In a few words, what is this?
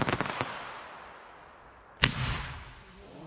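fireworks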